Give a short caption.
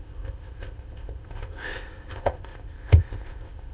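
Light clicks and knocks of a screwdriver and plastic parts being handled against a small chainsaw's plastic housing during reassembly, several sharp taps scattered through with faint rustling between them.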